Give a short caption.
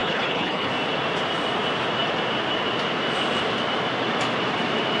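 OO gauge model train running out of sight on the layout.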